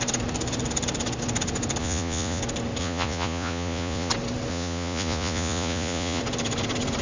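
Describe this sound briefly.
A 10 mm socket ratchet clicking in quick runs as the headlight mounting bolts are undone, over a steady low hum.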